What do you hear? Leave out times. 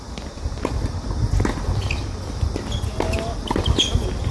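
Tennis doubles play: sharp pops of rackets striking the ball and the ball bouncing, at an irregular pace, with footsteps on the court.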